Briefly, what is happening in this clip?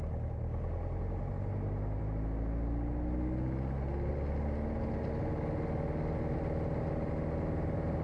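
Single-engine light aircraft's engine and propeller heard from inside the cockpit, running steadily at low revs.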